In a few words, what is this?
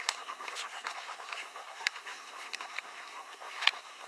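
panting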